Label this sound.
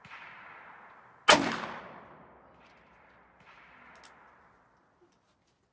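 revolver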